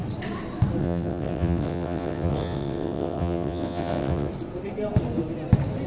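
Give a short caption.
A basketball being bounced on a hard court as players run the floor, with players' voices calling out, all echoing in a large gym hall.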